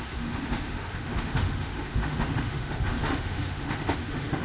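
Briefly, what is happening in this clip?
The Tezgam Express passenger train running at speed, heard from on board: a steady rumble of wheels on the track, with many sharp clicks and clacks as the wheels cross rail joints.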